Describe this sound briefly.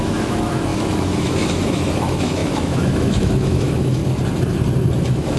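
Heavy diesel scrapyard machinery running steadily under load while it tears apart the body of an old box truck, with metal scraping, screeching and crunching.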